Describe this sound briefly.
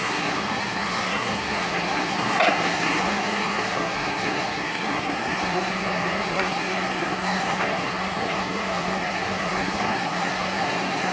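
Diesel engines of Volvo excavators running steadily as they dig and load tipper trucks. A few sharp knocks cut through.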